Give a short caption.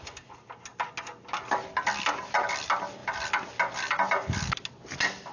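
Hand ratchet and 14 mm socket working steel exhaust manifold nuts loose: scattered sharp metallic clicks and clinks of tool on metal.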